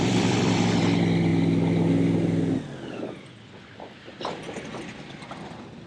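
Airboat's engine and propeller running loud and steady, then dropping away suddenly about three seconds in, leaving a few faint knocks.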